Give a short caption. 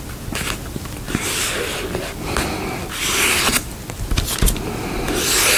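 Hands at work on a model railway layout: irregular scraping and rustling as glued foam road pieces are pressed and handled, with scattered small clicks and knocks.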